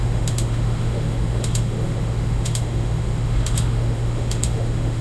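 Computer mouse button clicked five times, about once a second, each click a quick double tick of press and release, over a low steady hum.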